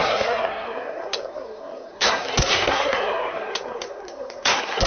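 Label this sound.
rifle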